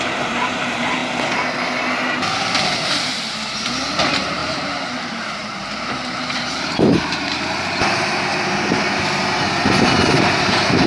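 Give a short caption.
Heli ZL35E wheel loader's diesel engine running under load, its note rising and falling repeatedly as the machine pushes brush.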